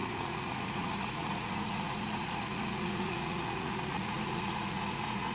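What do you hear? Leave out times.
New Holland 5510 Excel tractor's diesel engine running steadily under load while driving a rotavator through the soil. The engine note stays even, over a constant churning noise.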